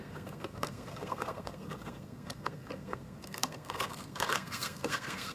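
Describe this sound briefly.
Release liners being peeled off adhesive tape strips on card stock, worked loose with a pointed pick tool: faint, scattered scratching and crinkling of the paper liner, with a few louder peels.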